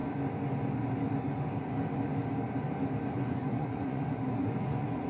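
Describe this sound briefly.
Steady machine hum: a low rumble with several faint held tones over it.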